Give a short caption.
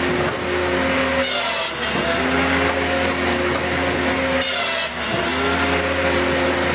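Old flywheel stationary engine running, a fast, uneven series of sharp exhaust beats as it drives a belt-driven circular saw.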